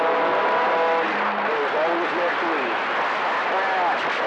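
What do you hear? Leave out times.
CB radio receiver on channel 28 playing distant long-range skip signals: loud static with faint, garbled, overlapping voices and a few short clusters of steady whistle tones.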